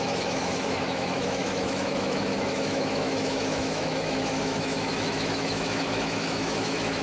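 Miniature model thresher powered by a small motor, running steadily with a constant hum and a few faint clicks.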